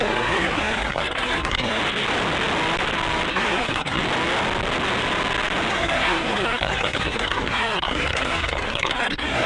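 Snowmobile engine running steadily while riding, its pitch wavering up and down, with wind buffeting the microphone; recorded very loud.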